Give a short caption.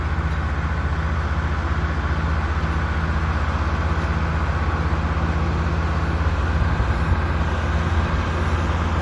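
Ford TW-20 tractor's six-cylinder turbo diesel running steadily under load, pulling a round baler that is picking up a windrow. The sound grows slowly louder as the tractor comes closer.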